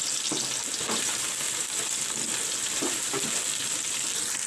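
Sliced onions and green chillies sizzling steadily in hot ghee and sunflower oil, with a few faint clicks.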